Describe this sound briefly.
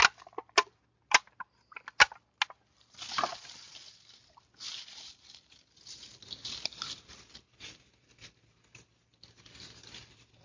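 Clear plastic drinks bottle crushed by hand: a run of crackles and sharp pops.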